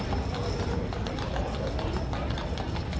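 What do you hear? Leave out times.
A pair of horses' hooves clip-clopping on the paved street as they pull a wheeled sleigh, over the steady chatter of a crowd of people.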